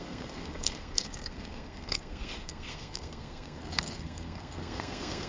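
A few light clicks and short rustles, scattered over several seconds, from a freshly caught perch and the lure's hooks and tackle being handled.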